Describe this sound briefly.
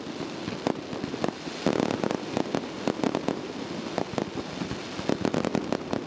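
Fireworks display going off nonstop.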